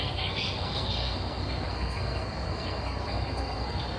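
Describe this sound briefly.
Outdoor night ambience.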